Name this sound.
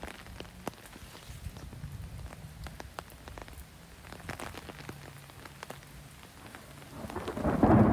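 rain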